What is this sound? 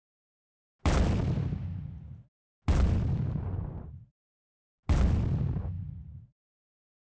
Sound effects > Natural elements and explosions
custom explosion detonation impact sound heavens feel 12082025
sounds of small detonating explosion sounds can be used when big hulking giants grab a huge building ripped apart.
fate, action, grenade, bomb, boom, anime, catastrophic, cannon, military, artillery, detonate, explosive, staynight, howitzer, projectile, mine, explosion, conflict, war, shot, attack, cataclysm, detonation, bam, big